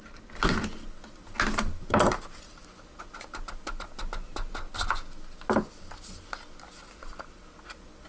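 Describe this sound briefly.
Trading cards and their cardboard pack box being handled on a table.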